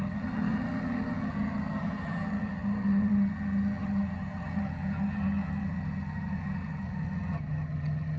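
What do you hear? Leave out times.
Kawasaki Ninja 400 parallel-twin engine running hard at high revs under a rider at track speed, with low wind rumble on the bike-mounted microphone.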